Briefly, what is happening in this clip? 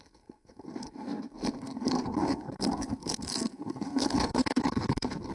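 Irregular clicking, clinking and scraping of a metal hand tool and gloved hands working on through-hull mounting bolts, mixed with rustling handling noise.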